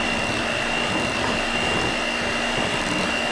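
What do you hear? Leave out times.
Electric hand mixer beating thick cheesecake batter in a glass bowl.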